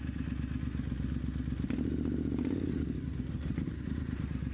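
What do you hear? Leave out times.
Triumph Scrambler 900's parallel-twin engine idling and running at low speed.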